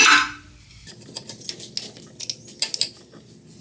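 Metal engine parts clanking and clicking as the bottom of an LS V8 block is worked on: a loud clank at the very start, then light scattered metallic ticks and clicks.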